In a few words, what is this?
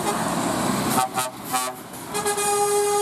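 truck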